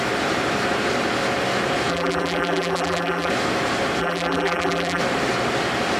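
South Bend 10L metal lathe running at a steady speed, its motor and belt drive whirring evenly while the spinning chuck turns a broken compound-screw shaft and a tool bit faces off its end.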